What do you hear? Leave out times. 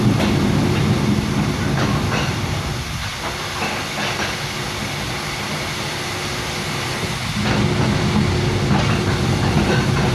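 Mugunghwa-ho passenger train running, heard from inside the carriage: a steady low rumble of wheels on rail under a constant hum, with occasional faint clicks.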